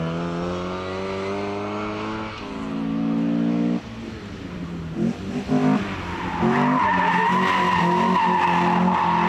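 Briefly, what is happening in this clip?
Historic rally car engines at full throttle.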